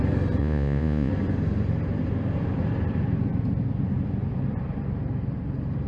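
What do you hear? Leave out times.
Helicopter flying overhead: a steady drone of rotor and engine that slowly grows fainter.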